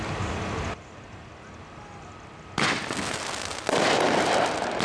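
Consumer aerial firework going off: a sharp report a little over halfway through, a second about a second later, then dense crackling.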